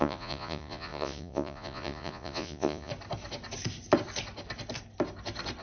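A coin scratching the coating off a paper scratch-off lottery ticket: a rapid run of short scraping strokes, with a sharper click about every second and a quarter.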